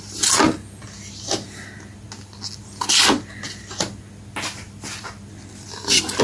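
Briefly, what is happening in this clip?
A stack of photo postcards leafed through by hand, one card at a time.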